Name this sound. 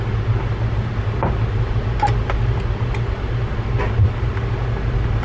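screwdriver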